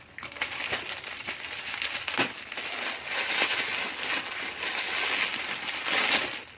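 Clear plastic packaging crinkling and rustling as a folded suit piece is handled and unwrapped, with a thump at the start and one sharp snap about two seconds in.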